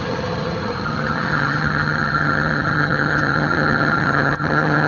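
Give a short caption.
Night chorus of frogs calling steadily, the chorus stopping and starting again several times. Motor vehicles pass at intervals underneath.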